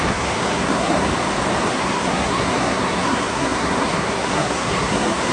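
The Upper Deschutes River's fast current rushing past, a steady, even rush of moving water.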